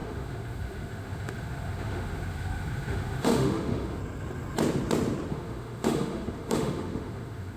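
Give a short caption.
Consumer fireworks cake firing aerial shells: sharp bangs at irregular intervals, sometimes a few close together.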